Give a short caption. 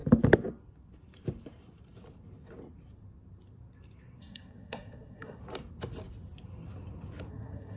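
Honda K-series steel rocker arms and shaft clicking and clinking as they are handled and refitted by hand.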